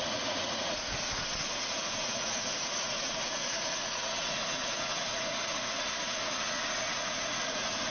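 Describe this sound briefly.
A band sawmill running steadily, its blade sawing lengthwise through a long rambutan log.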